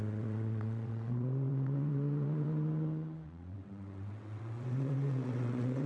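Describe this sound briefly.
2005 Acura TL's 3.2-litre V6 running through an aftermarket ATLP quad exhaust.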